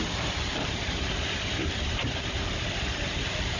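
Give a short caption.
Steady rushing noise of a tall glacier-fed waterfall pouring into the sea close by, under a strong low rumble.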